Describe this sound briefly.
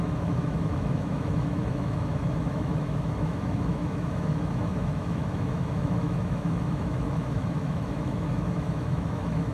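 Packaged gas heating unit (gas pack) running steadily with its burners firing on first stage: a continuous hum and rumble from the inducer motor, burner and blower.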